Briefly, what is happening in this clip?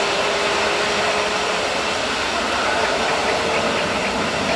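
Airbus A321 airliner's twin jet engines running at idle thrust as it taxis and lines up on the runway.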